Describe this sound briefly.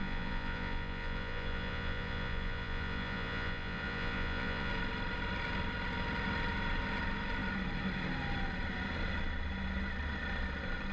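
BMW R1200GS Adventure's boxer-twin engine running steadily as the motorcycle rolls slowly along behind traffic, with a strong low rumble.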